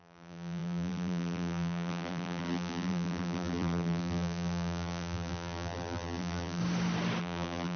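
Ocean surf washing on a beach, a steady rushing sound that comes in about half a second in, with a steady low hum underneath.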